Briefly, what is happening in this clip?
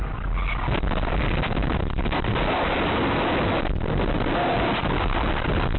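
Dashcam audio of a car crash.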